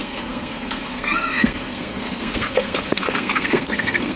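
A large pot of chicken in masala gravy sizzling and steaming over the fire, with a run of knocks and scrapes against the pot in the second half as it is stirred. One short animal cry about a second in.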